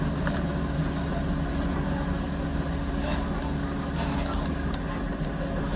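Steady low background rumble and hum, like distant traffic, with a few faint clicks.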